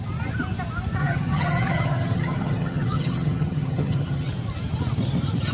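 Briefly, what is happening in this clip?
A steady low motor-like hum throughout.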